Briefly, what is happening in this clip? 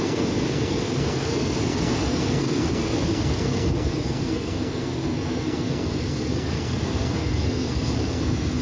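A diesel-hauled passenger train arriving at a station platform.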